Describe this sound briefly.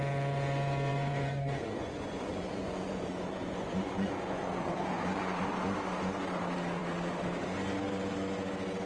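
Honda Dio two-stroke scooter engine running while ridden, with a steady note.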